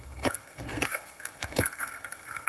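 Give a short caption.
A craft knife scraping along the seal of a clear plastic toy canister as hands turn it, with soft scraping and several sharp plastic clicks and taps.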